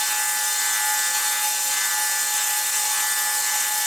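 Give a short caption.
Table saw with a Tenonizer TC 300 tenon cutter attachment running, the saw blade cutting a tenon on a turning log: a steady sawing rasp under a constant pitched whine.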